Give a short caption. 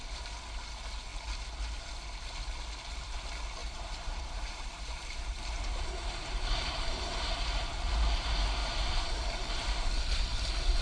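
Wind buffeting the microphone and water rushing along an A-Class catamaran's hulls as it sails.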